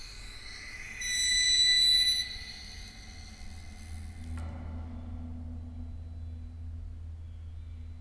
Sound effects > Other
Bowing metal stairs with cello bow 3
Bowing the metal part of the staircase in our apartment building. It's very resonant and creepy.